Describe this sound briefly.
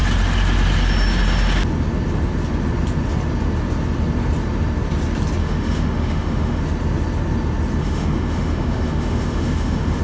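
Class 170 Turbostar diesel multiple unit heard from inside the carriage.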